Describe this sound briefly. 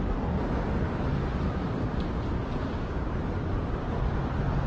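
Steady city street noise: a low traffic rumble, with wind buffeting the microphone.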